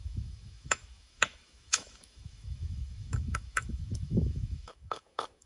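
A scatter of light, sharp clicks and taps as a limestone rock and a deer-antler billet are handled and set in position, over a low rumble on the microphone.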